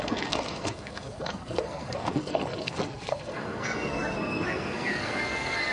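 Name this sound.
water and birds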